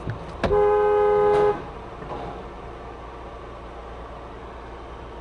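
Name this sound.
car horn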